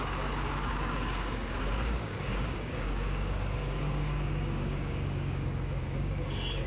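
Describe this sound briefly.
Heavy vehicle engine idling close by, a steady low rumble.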